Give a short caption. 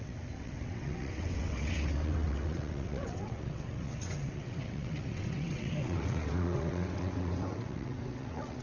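Construction-site din.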